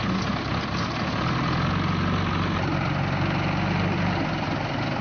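Diesel engines of a JCB backhoe loader and a Mahindra Yuvo tractor running steadily close by, with a higher whine over them that fades about halfway through.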